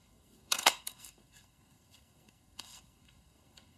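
Handheld paper punch pressed down once, a loud sharp snap as it cuts a label shape from cardstock, followed by a few lighter clicks and a softer click near three seconds.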